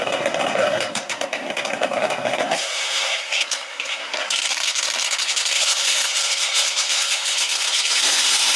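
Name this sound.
ATV engine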